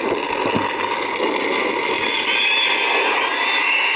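Lightsaber hum from a Crystal Focus sound board, played through the hilt's speaker. The hum is steady and hissy, then cuts off suddenly near the end.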